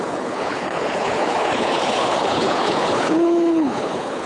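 Small surf breaking and washing up the sand at the waterline, with wind on the microphone. About three and a half seconds in, a short hooting tone rises and falls.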